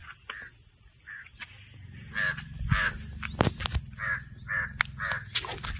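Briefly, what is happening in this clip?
Outdoor hillside ambience: a steady high-pitched insect drone runs throughout.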